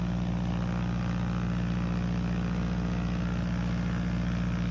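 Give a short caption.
Single-engine light aircraft's piston engine and propeller running steadily at low power.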